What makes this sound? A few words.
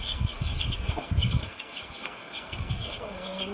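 chicken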